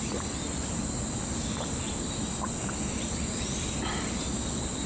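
Insects chirring in a steady, unbroken high-pitched drone over low background noise, with a few faint small clicks, the sharpest about two and a half seconds in.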